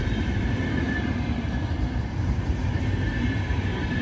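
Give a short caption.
A VR double-deck Intercity night train rolling past along the platform as it pulls out.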